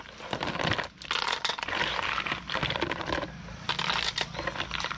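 Live rice-field snails clicking and scraping against one another and the aluminium pot as a hand stirs through them: many quick, irregular shell clicks.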